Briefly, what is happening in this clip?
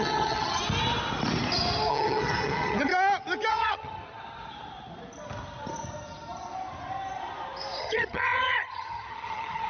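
A basketball game in a gymnasium: a ball bouncing on the court amid players' and spectators' voices, all echoing in the hall.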